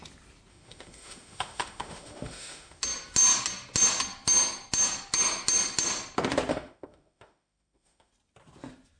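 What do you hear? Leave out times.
Sharp metal-on-metal strikes with a high ringing tone as a tool is worked against the rusted, seized screws in a Honda XR100 engine case. They come in three groups.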